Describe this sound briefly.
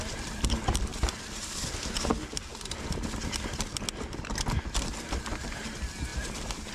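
Mountain bike, a Specialized Enduro, rolling over a rough trail: a constant clatter and knocking of the bike and tyres over rocks and roots, with a steady low rumble underneath.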